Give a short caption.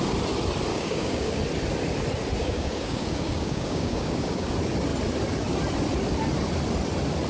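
Steady rushing of a tall waterfall, about 75 m high, pouring down into its plunge pool.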